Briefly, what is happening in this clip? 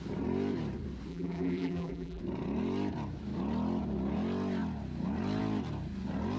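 Can-Am Renegade XMR 1000 ATV's V-twin engine, fitted with an SLG megaphone exhaust, revved up and down again and again.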